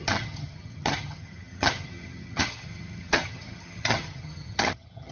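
A squad marching in step on a paved yard, feet striking together about every three-quarters of a second over a low steady hum. The steps stop about five seconds in.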